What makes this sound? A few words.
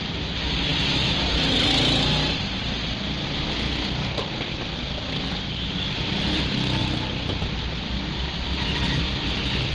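go-kart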